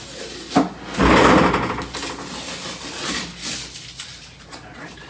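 Wooden sauna wall parts handled at floor level: a sharp click about half a second in, then a loud wood-on-wood scrape that fades into lighter rubbing and small knocks.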